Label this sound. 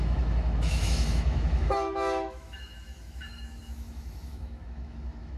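diesel locomotive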